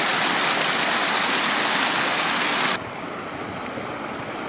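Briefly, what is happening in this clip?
Snowmelt mountain stream rushing and splashing over rocks, as a steady watery rush.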